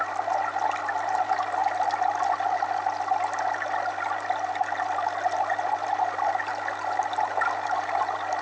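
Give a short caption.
Steady running, trickling water with no break, and a faint steady low hum beneath it.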